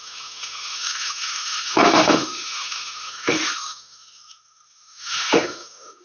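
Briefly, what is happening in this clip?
Water poured into a hot pan of meat frying in spice masala.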